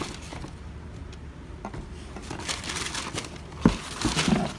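Tissue paper in a cardboard shoebox rustling and crinkling as it is handled, in two spells: at the start and again from about halfway through. One sharp knock about four seconds in, the loudest sound.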